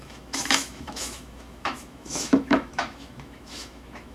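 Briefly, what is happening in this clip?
Someone eating ramen noodles: several short slurps and mouth sounds, with a few sharp clicks of chopsticks and a ladle against a bowl.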